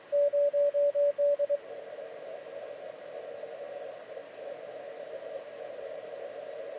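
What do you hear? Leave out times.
Morse code (CW) signal received on a 20-meter amateur radio receiver.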